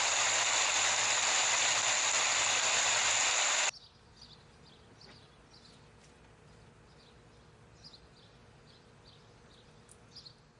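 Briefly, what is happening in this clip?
Chopped onion sizzling as it fries in hot oil in a stainless-steel pressure cooker, stirred with a spatula.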